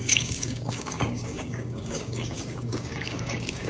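A person biting and chewing meat off a grilled Korean beef short rib (galbi): soft wet mouth smacks and small clicks, over a faint low hum that comes and goes.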